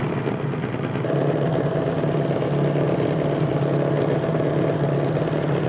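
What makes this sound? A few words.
engine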